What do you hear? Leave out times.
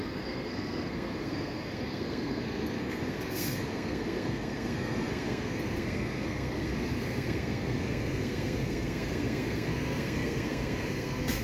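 New York City Subway R188 train on the elevated IRT Flushing Line moving along the platform: a steady rumble of wheels and traction motors that slowly grows louder.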